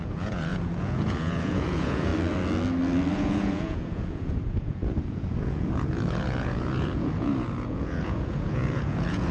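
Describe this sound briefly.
Dirt bike engine revving hard on an onboard recording, its pitch rising and falling again and again as it is throttled and shifted, with a pack of other motocross bikes running close by.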